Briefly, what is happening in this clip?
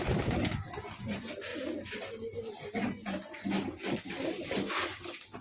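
Domestic pigeons cooing steadily, several birds at once, with scattered knocks and rustling throughout.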